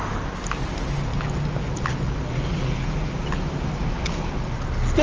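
Street traffic: a loud, steady low rumble of passing vehicles, with an engine hum in the middle.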